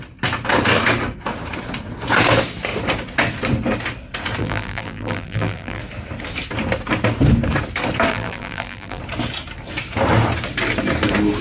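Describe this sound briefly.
White plastic housing panels of an HP 4001 laser printer being fitted back on by hand. Irregular plastic clicks, knocks and scrapes come as the top cover is lowered and seated.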